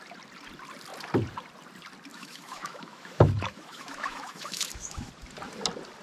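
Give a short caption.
A canoe being paddled: paddles dipping and water lapping against the hull, with a couple of sudden knocks.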